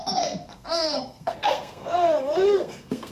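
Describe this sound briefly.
A baby laughing hard in repeated belly laughs.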